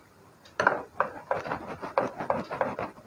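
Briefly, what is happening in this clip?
A wooden spoon stirring thin batter in a glass bowl.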